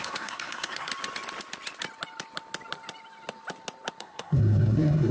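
Hammer blows on red-hot steel on an anvil, fast and regular, about six a second, thinning to about three a second after one and a half seconds in. About four seconds in they stop and a loud, steady low hum takes over.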